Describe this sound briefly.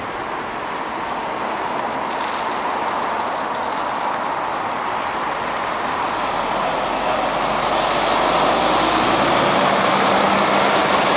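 Double-decker buses running and moving through a bus station, a steady engine hum mixed with traffic noise.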